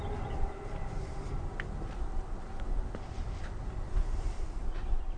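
Wind rumbling on the microphone outdoors, with a faint steady mechanical hum underneath.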